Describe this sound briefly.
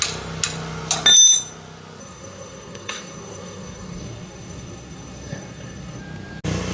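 Metal clinks from a car differential's steel parts being handled and knocked together.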